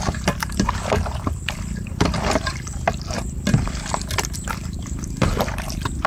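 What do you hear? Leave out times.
Hands squishing and massaging a wet soy-sauce marinade into raw whole quail.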